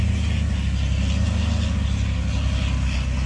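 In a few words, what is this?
dump truck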